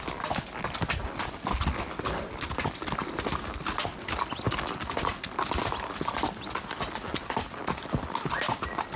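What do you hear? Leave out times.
Horses' hooves clip-clopping on a dirt track, an unbroken run of irregular hoof strikes, heard from the saddle of one of the horses.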